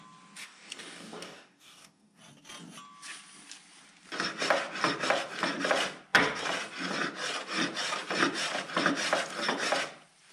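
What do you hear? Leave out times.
A hand tool shaping wood with quick, repeated strokes.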